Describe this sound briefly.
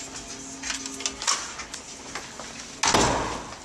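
Small-room handling noise: a few light clicks.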